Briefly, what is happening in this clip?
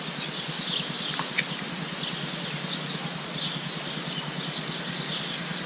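Small birds chirping, with many short, scattered calls over a steady outdoor hiss.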